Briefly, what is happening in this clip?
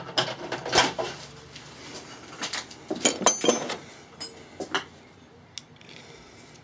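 Metal hand tools clinking and clattering as long-nose pliers are picked out and handled.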